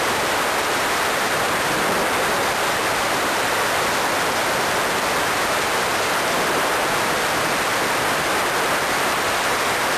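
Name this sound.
car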